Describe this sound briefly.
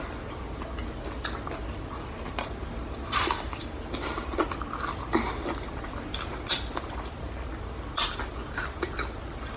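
Chewing and biting on Popeyes fried chicken: soft mouth sounds with scattered sharp crunches.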